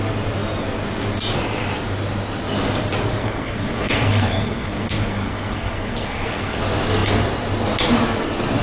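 Hand-held metal lemon squeezer clicking and clacking as its hinged cups are pressed shut and opened on a lemon half: a handful of sharp separate clicks a second or so apart, with a short falling squeak near the end.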